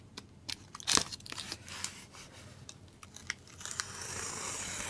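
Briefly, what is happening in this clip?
A cardboard shipping package of vinyl records being cut and torn open.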